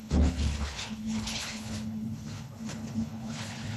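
A dull thump, then light rustling and scraping as dry twigs and paper are handled while a wood fire is laid in a brick barbecue hearth.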